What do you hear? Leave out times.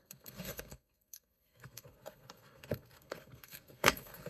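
Scissors slicing and snipping through packing tape on a cardboard shipping box, with irregular clicks, scrapes and taps of the cardboard being handled.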